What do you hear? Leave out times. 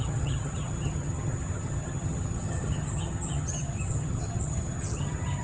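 Evening outdoor ambience: a steady low rumble under a constant high-pitched insect drone.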